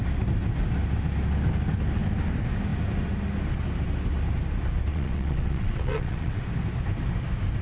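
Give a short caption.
Steady low engine and road rumble heard inside a moving van's cabin.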